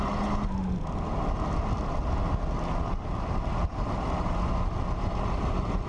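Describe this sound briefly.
Turbocharged Mazda MX-5's four-cylinder engine pulling hard on track, heard from the open-top cabin under heavy wind and road noise.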